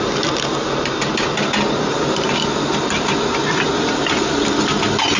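Wooden chopsticks clicking and scraping against a small saucepan as stir-fried ramyeon is stirred over a portable gas burner: irregular sharp taps, several a second.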